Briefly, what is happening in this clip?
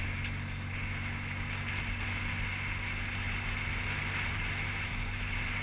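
BMW R1200GS boxer-twin engine running while the motorcycle is ridden at road speed.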